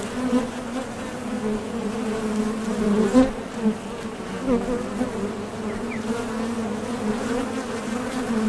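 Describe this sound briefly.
Honey bees buzzing in a steady, many-voiced low hum, with louder buzzes now and then as single bees fly close while coming and going.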